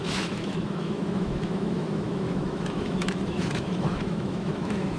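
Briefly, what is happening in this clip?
A swarm of wild honeybees humming steadily, with a few brief clicks and rustles over the hum.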